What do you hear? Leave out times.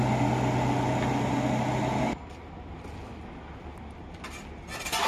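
Construction-site machinery.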